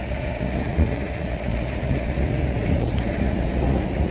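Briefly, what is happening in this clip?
Wind buffeting the camera's microphone during a fast bicycle descent on asphalt, with a heavy uneven rumble and a faint steady whine that drifts slightly higher in pitch.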